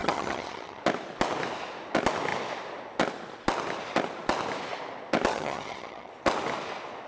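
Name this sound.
fireworks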